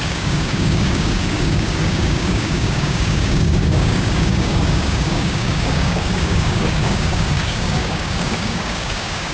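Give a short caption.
Steady rain with rolling thunder.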